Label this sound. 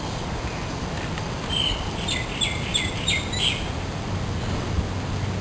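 bird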